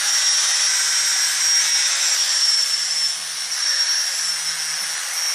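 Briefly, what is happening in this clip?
Small electric angle grinder running with its disc against the cut end of a steel handlebar tube, grinding a chamfer onto it.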